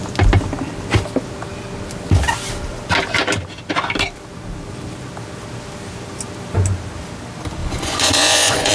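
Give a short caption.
Hands handling and unwrapping a cardboard iPad box.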